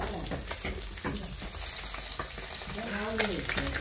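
Small fish sizzling in hot oil in an iron kadhai, with a metal spatula clicking and scraping against the pan as the fried fish are stirred and lifted out.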